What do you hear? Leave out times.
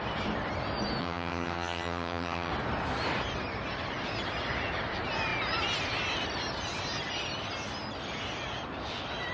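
Many birds calling, short scattered calls over a steady rush of open-air noise.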